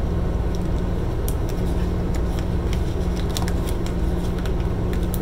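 Tarot cards being handled, with scattered faint clicks and light taps over a steady low hum.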